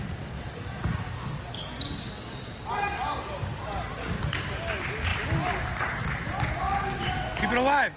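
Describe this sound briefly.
Basketball bouncing on an indoor court and players running during a game, with voices in the background.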